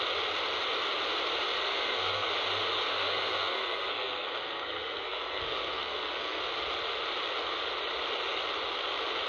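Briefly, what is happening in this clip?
RadioShack Pro-651 scanner tuned to 27.635 MHz AM on the 11-metre freeband, its speaker putting out steady static hiss with no signal on the channel.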